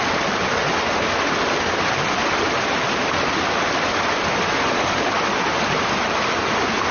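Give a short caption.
Small mountain creek rushing over rocks and a low cascade: a steady, even rush of water.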